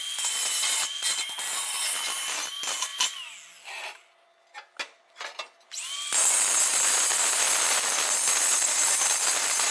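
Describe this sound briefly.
Angle grinder grinding the plasma-cut edges of an opening in a steel wheel rim smooth, its motor whining steadily under the grinding noise.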